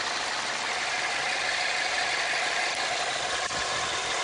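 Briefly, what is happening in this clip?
Toyota 1ZZ-FE 1.8-litre four-cylinder engine idling steadily, heard with the hood open.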